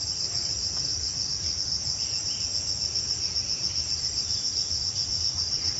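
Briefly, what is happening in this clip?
Dense chorus of insects making a steady high-pitched trill.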